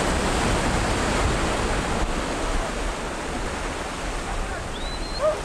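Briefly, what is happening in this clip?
Surf washing and breaking on a beach, with wind rumbling on the microphone.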